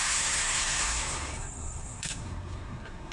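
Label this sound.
electric screwdriver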